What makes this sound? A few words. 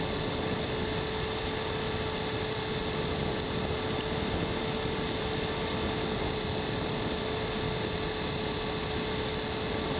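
RC helicopter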